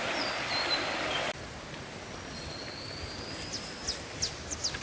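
Flowing river water, a steady hiss, with a bird calling over it, which cuts off suddenly about one and a half seconds in. After that, quieter birdsong: one long thin whistle, then several quick falling chirps.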